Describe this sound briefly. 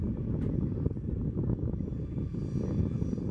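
Cessna Citation CJ3+ business jet's twin Williams FJ44 turbofans spooling up for takeoff.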